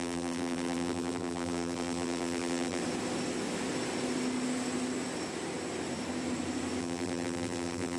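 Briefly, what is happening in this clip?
A loud, steady machine hum with a high whine above it.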